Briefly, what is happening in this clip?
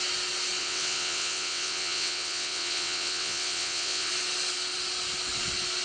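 Shop vac running steadily, a constant airy hiss with a steady hum, pulling bees through a flexible hose into a 5-gallon water-bottle trap with a burlap filter.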